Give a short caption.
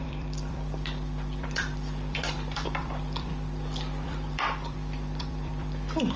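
Close-miked eating sounds of two people eating fufu and chicken in okra soup by hand: scattered wet chewing smacks and clicks.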